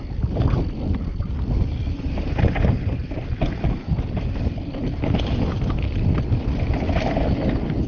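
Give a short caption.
Trek Fuel mountain bike descending a dirt trail at speed: a steady rush of wind on the microphone and tyre rumble, with scattered clicks and knocks as the bike rattles over bumps.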